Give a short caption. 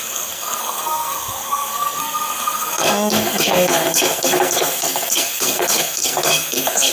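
A spoon stirring and scraping chopped onions and green chillies in a metal kadai, a dense run of rapid clicks and scrapes over the frying sizzle.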